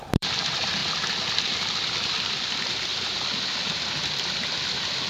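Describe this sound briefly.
Waterfall: a steady rush of falling water.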